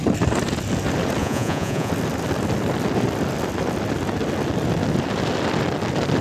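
Steady wind rush over the microphone of a moving motorcycle, with the bike's engine and road noise underneath.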